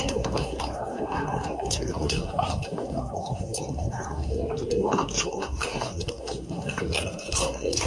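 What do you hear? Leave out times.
Two people eating rice and curry with their hands: close-up chewing and mouth sounds, with fingers mixing rice on plates and many small clicks.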